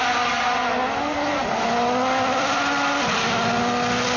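Hyundai i20 N Rally1 car's turbocharged four-cylinder engine running at high revs on a gravel stage, its note stepping down in pitch twice as it changes gear, over a hiss of tyres and flung gravel.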